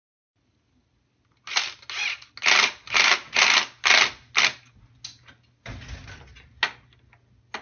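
Cordless drill/driver running in a quick series of short trigger bursts, about two a second, as it drives screws into pine gate slats, followed by a few knocks of the boards being handled.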